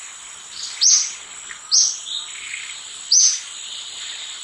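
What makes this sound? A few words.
bird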